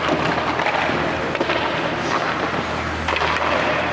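Hockey skate blades scraping and carving on ice, with scattered sharp clacks of sticks hitting pucks. A steady low hum runs underneath.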